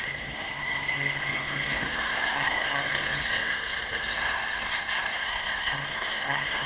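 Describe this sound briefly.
Battery-powered TrackMaster Harvey toy train engine running along plastic track pulling a coach.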